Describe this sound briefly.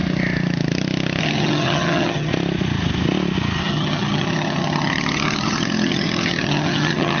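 Suzuki LTR 450 sport quad's single-cylinder four-stroke engine revving up and down again and again as the quad spins donuts on dirt.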